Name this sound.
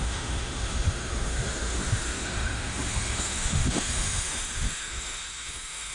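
steam locomotive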